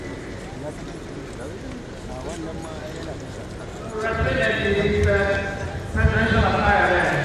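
Crowd of people talking and calling out, a low murmur that grows much louder about halfway through, with several voices raised at once.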